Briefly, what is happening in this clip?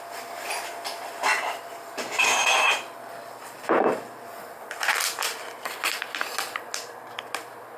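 Plastic snack bag of five-spice peanuts being handled and torn open: crinkling and rustling in irregular bursts, with some sharp clicks, and peanuts rattling against a ceramic bowl.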